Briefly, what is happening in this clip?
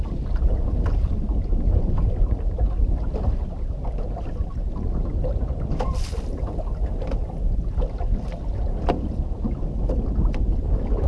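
Wind buffeting the microphone over water lapping against a small fishing boat's hull: a steady low rumble, with a few faint ticks and knocks scattered through.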